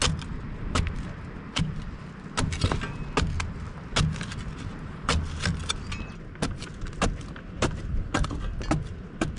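A series of sharp knocks, roughly one or two a second at a fairly even pace, that stop shortly before the end.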